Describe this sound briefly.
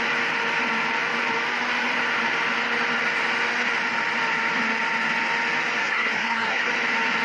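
Electric countertop blender with a plastic jar, switched on and running steadily, blending cut melon, peaches and milk into a milkshake.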